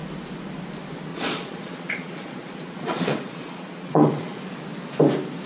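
A couple of soft sniffs, then two sharp knocks about a second apart, each with a short ring.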